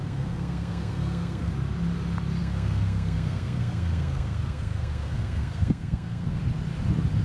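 Motor vehicle engine running with a low, steady hum whose pitch drops about three seconds in, with a few short knocks near the end.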